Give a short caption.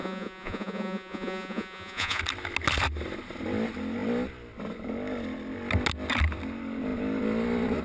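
Off-road vehicle engine running and revving up and down through a ride over rough trail, with sharp knocks and clatters as it jolts over rocks, several of them in clusters.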